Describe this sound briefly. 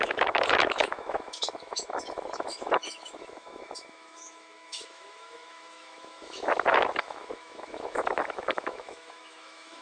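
A steady hum of several held tones, with voices talking in three loud stretches.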